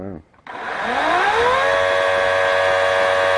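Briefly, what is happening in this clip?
Lynxx 40-volt brushless battery chainsaw triggered in five bursts: two short blips and three longer runs. Each run winds quickly up in pitch to a steady high whine and stops suddenly. The last run is rougher, with the chain cutting into pallet wood.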